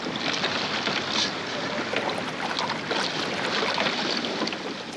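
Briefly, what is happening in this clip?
Water slapping and lapping around a small wooden rowboat being rowed, with wind and scattered knocks and splashes from the oars.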